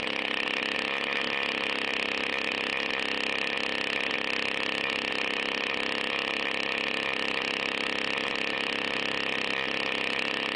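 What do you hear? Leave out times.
Brand-new RCGF 15cc single-cylinder two-stroke petrol model aircraft engine being flipped over by its propeller, about a dozen short sharp bursts.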